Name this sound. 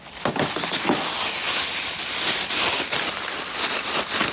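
plastic bag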